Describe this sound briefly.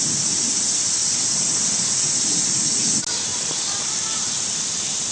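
Steady high hiss of a summer cicada chorus.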